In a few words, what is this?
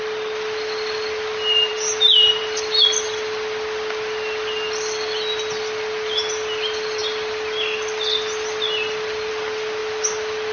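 tone and bird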